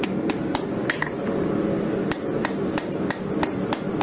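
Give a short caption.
A hand hammer strikes a red-hot steel blade on an anvil in a fast, steady run of blows as the kukri blank is forged out.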